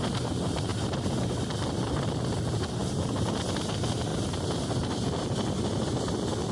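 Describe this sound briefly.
Boat under way: a steady rush of wind buffeting the microphone, with the boat's motor and water noise underneath.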